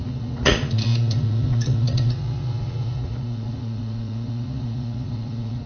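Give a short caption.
Electrical buzz of a neon sign: a steady low mains hum with sharp crackles and clicks as the tubes flicker on.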